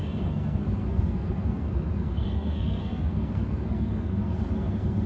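Steady low rumble with no clear beats or rhythm, and a faint brief high tone about halfway through.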